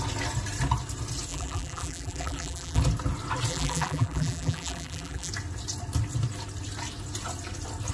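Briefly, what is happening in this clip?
Kitchen tap running water into a colander of strawberries.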